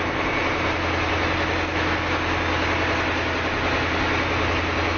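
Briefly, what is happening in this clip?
Engine of a purse seine fishing boat running steadily under load while towing a disabled boat through rough sea, a constant low hum with no change in speed.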